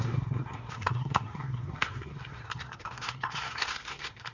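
Crackling and rustling of a new wheel bearing's cardboard box and plastic wrapping being handled and opened, in short irregular clicks, over a steady low hum.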